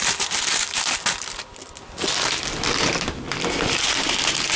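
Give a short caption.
Clear plastic packaging crinkling as a bundled strip of small bags of diamond-painting drills is handled and unrolled. It goes on unevenly.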